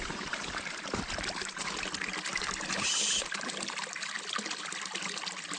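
Water running and trickling steadily into a small fish pool, with a brief higher hiss about three seconds in.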